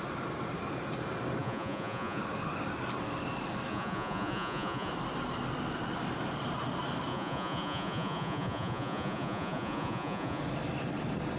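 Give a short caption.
Steady rumble of ship engines and churning water as a large container ship passes close by, with a faint whine that slowly rises in pitch.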